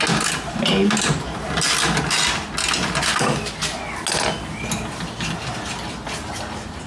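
Hand socket ratchet clicking in short, irregular runs as fasteners are worked, with a sharp metallic knock about four seconds in. The last couple of seconds are quieter.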